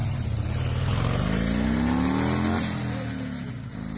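Motor trike's engine accelerating hard, its note rising for over a second, then fading as the trike pulls away.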